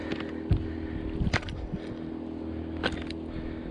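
Handling noises as a freshly landed bass and a frog lure are held and unhooked: scattered sharp clicks and knocks over a steady low hum.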